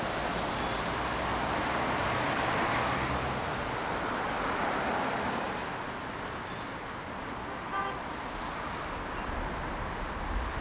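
Road traffic on a wet street: the hiss of tyres on wet asphalt swells and fades as vehicles drive by. A brief horn toot sounds about two-thirds of the way through, and a low engine rumble builds near the end.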